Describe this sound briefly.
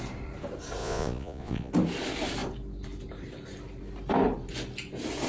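People slurping instant noodles with chopsticks: several noisy slurps.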